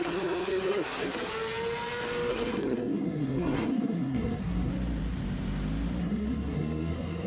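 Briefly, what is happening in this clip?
2020 BMW S1000RR's inline-four running on a chassis dyno in fifth gear.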